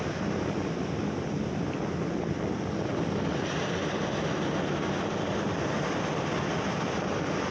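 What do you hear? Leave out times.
Small surf breaking and washing up a sandy beach, a continuous rushing noise that swells and eases with the waves, mixed with wind buffeting the microphone in a strong onshore wind.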